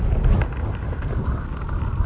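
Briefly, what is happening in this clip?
Wind rushing over the microphone and the low rumble of a mountain bike rolling over a dirt trail.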